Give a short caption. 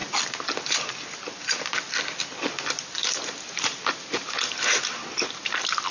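A person chewing and biting crisp food close to the microphone, many sharp irregular crunches between softer chewing.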